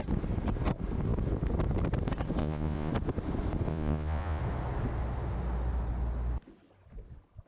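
Wind rushing and buffeting the microphone on a bass boat underway, with a low rumble underneath. It cuts off abruptly about six seconds in, leaving a few soft footsteps on the boat's carpeted deck.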